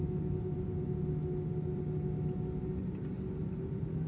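Jet airliner's engines running at low taxi power, heard inside the passenger cabin: a steady hum with a couple of held tones and no change.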